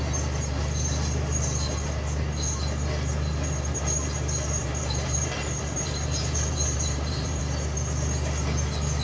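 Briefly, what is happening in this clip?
Crawler bulldozer working, its diesel engine running steadily with a high-pitched squeal and metallic grinding from the steel tracks and undercarriage.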